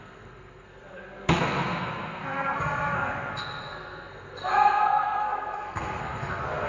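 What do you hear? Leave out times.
A volleyball being hit back and forth, three sharp slaps of the ball echoing in a large gym hall, with players' voices calling between the hits.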